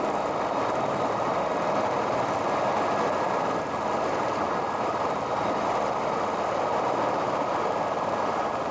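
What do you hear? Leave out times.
Helicopter running steadily, heard from inside the cabin: a continuous rushing engine and rotor noise.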